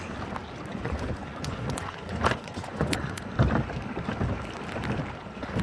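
Wind on the microphone over lapping water, with irregular soft knocks scattered through.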